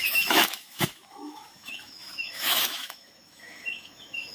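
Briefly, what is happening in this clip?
Insects chirping steadily in undergrowth, with a running series of short high chirps.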